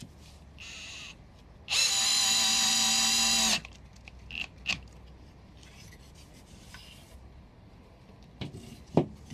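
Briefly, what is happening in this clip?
Cordless drill-driver driving wood screws into plywood and timber in a series of short runs.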